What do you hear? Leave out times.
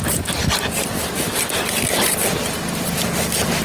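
Large kitchen knife slicing through a raw cut of meat on a wooden cutting board: scraping, slicing strokes with sharp knocks of the blade against the board, over a steady low hum.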